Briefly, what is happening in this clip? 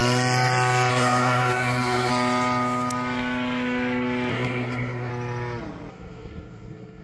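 Radio-controlled Factor 3D aerobatic model airplane passing close at high power, a loud, steady buzzing note from its engine and propeller.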